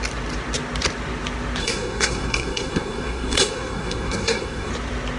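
Hands working paper craft pieces on a paper-plate model: scattered small clicks and paper rustles, with a few sharper snaps about halfway through and near the end.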